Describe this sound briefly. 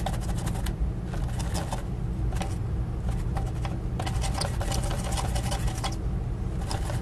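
Brush and paper wipe scrubbing a circuit board in irregular scratchy strokes, cleaning rosin flux residue off with isopropyl alcohol.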